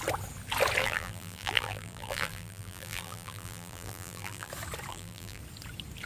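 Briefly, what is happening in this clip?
Water splashing and sloshing in short splashes at irregular intervals, as hands or legs move through the shallow water of a flooded rice field, over a low steady rumble.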